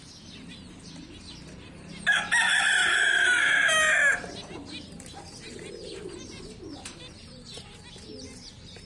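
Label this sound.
rooster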